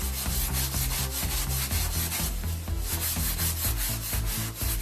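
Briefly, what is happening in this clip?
Stainless steel scouring pad scrubbed rapidly back and forth over a wet claw hammer's steel head, scouring off rust and grime, in runs of strokes broken by short pauses.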